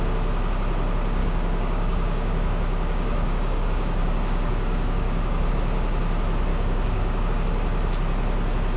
Berlin, Stralau - transport ship engine
transport ship diesel engine ideling at the river bank. joggers and bikers.
Berlin, Deutschland, 25 July 2010